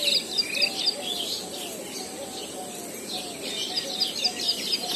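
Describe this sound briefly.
Several birds chirping and singing in quick, overlapping trills and calls, with a thin steady high tone underneath.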